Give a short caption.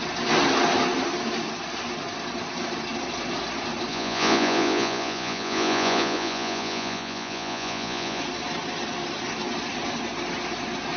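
A small engine running steadily.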